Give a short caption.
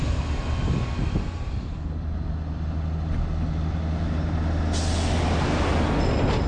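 Heavy diesel dump trucks pulling away from a stop, their engines rising in pitch as they accelerate through the gears, with several short sharp air-brake hisses.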